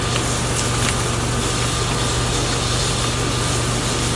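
Steady low background hum under a constant hiss, with a faint high steady tone and a few faint ticks.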